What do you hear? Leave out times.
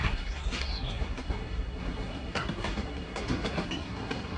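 Diesel locomotive train sounds.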